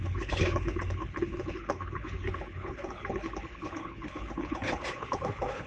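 Scattered light crackling and clicking from the wood fire under an iron kadai, with a cloth rubbing and scraping on the kadai's steel cover plate as it is gripped to lift it.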